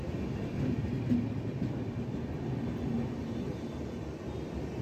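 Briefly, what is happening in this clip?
Express train running with a steady rumble of wheels on track.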